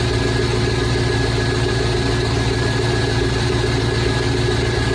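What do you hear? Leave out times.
Federal Signal TwinSonic lightbar's type 1 rotator motor running steadily as the lamps turn: an even mechanical hum with a faint higher whine.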